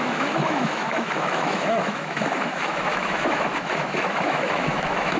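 River water sloshing and splashing around people wading and bathing elephants, with faint voices in the background.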